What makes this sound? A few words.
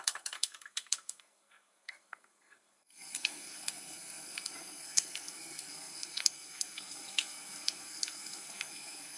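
frying egg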